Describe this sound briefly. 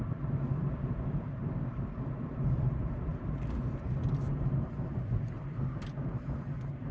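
Cabin noise inside a moving Honda Civic cruising at about 35 mph.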